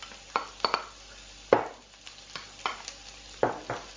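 Spatula scraping and tapping against a non-stick electric frying pan while minced garlic is stirred in oil, about eight sharp strokes at uneven intervals, the loudest a little before halfway, over a faint sizzle.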